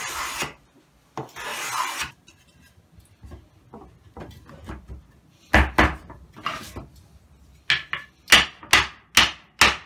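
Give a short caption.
Hand woodworking on pine. It opens with a few short hand-plane strokes.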